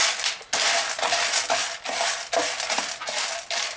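Unshelled sunflower seeds rattling and scraping across a baking tray as a wooden spatula stirs them while they roast, with a dense run of small clicks throughout.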